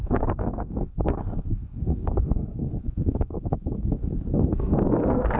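Wind buffeting the camera microphone in uneven gusts, a loud, rough rumble.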